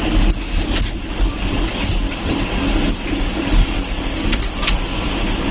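Cat 140H motor grader's diesel engine running steadily under load while its V-plow pushes heavy wet snow and slush, with irregular rattling and knocks over the engine hum.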